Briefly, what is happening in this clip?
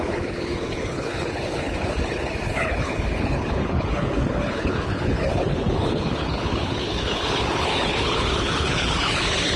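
Road traffic passing close by: car and truck engines and tyres swell and fade as vehicles go past.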